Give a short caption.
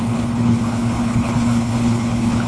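New Holland TX62 combine harvester running steadily while harvesting wheat: a constant diesel engine drone under a broad rush of machinery noise.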